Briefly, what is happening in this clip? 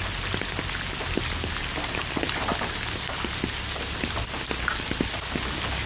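Waterfall water splashing steadily: an even hiss of falling water dotted with many small drips and splashes.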